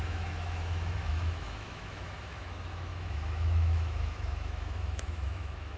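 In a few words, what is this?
dog chewing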